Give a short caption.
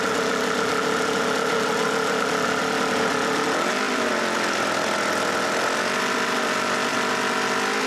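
Small homemade V4 model engine running at a steady speed.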